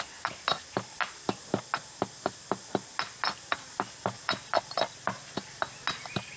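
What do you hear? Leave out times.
Stone pestle pounding salt and dried chili in a stone mortar.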